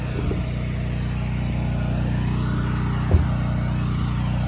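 Gas engine of a 4 GPM pressure washer running steadily, with a single short knock a little over three seconds in.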